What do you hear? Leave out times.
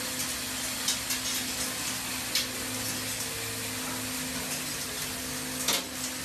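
Longline fishing boat's deck machinery running with a steady hum and rushing noise, broken by occasional sharp metallic knocks and clanks from the line-hauling gear as the line and catch come aboard.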